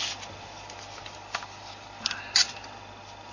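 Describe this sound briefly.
Marker pen and ruler being handled at the lathe: a few sharp small clicks.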